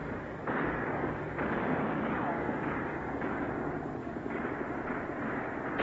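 Battle sounds of gunfire and explosions: a string of sudden blasts, a short falling whistle about two seconds in, and one sharp crack about five and a half seconds in, the loudest of them.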